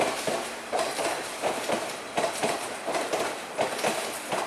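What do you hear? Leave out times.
A Sri Lankan diesel train approaching and passing, its wheels clacking over the rail joints louder and louder.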